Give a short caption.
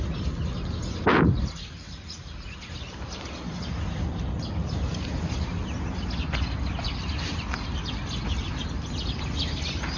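Outdoor ambience.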